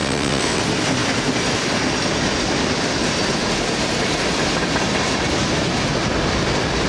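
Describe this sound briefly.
Freight cars of a New York, Susquehanna & Western train rolling past, a steady loud rumble and clatter of steel wheels on rail.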